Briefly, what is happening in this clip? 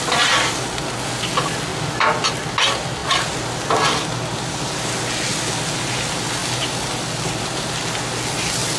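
Corn kernels sizzling on the steel top of a Blackstone flat-top griddle, with the scrape and clack of metal spatulas tossing and spreading them in irregular strokes.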